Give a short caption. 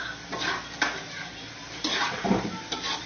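A cooking utensil scraping and knocking against a wok in repeated, irregular strokes as food is stirred, over a light sizzle of frying.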